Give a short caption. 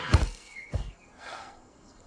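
A string of animal cries and grunts.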